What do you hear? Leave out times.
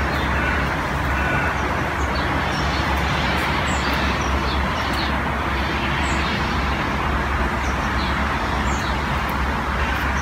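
Outdoor ambience: a steady low rumble, with small birds chirping now and then in short, high chirps scattered throughout.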